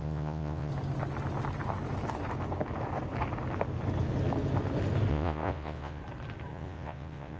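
Toyota Tundra pickup driving slowly on a dirt forest track, its tyres crackling and snapping over dry twigs, leaves and gravel above a steady low engine hum. The crackling is densest about five seconds in and thins out after about six seconds as the truck slows.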